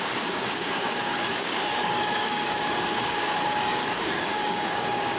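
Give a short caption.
Electric hair clippers running steadily with a constant motor whine, shaving a head.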